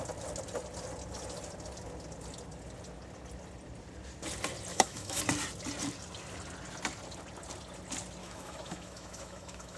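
Engine coolant running out of a disconnected coolant hose into a drain pan below, a steady trickle. A few sharp clicks sound over it about halfway through.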